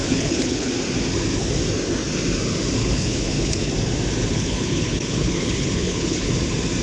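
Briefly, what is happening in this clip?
Steady rush of a small waterfall: water pouring out of a culvert into the pool below.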